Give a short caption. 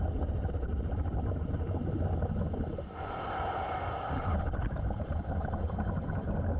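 A scuba diver breathing through a regulator underwater.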